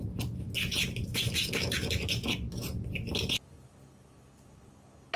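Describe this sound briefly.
Metal spoon scraping and stirring against the inside of a marble mortar while mixing a wet paste.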